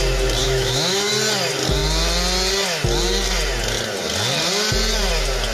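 Gas chainsaw cutting into a tree trunk, the engine's pitch rising and falling repeatedly as the chain bites into the wood and frees again.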